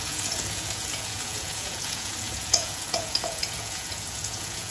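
Onion, tomato and green chilli masala sizzling steadily in a kadai on low heat, with red chilli powder just added. A few light clinks of a metal spoon against a glass spice jar come about halfway through.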